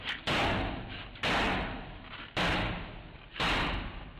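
Loud bangs at a steady pace of about one a second, five in all, each with a sharp start and a long echoing tail.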